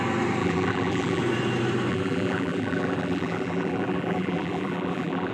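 Freight train passing close by: the diesel engines of the trailing Union Pacific locomotives hum as they go past, giving way to the steady rumble of double-stack container cars rolling by.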